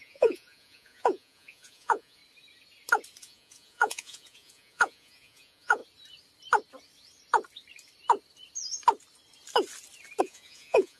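Watercock calling: a steady series of short notes, each sliding down in pitch, about one a second and quickening to nearly two a second near the end.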